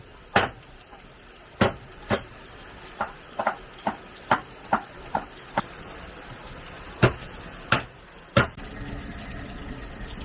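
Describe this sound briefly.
A cleaver chopping a green vegetable on a thick wooden chopping block.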